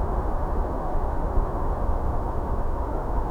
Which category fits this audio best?
Soundscapes > Urban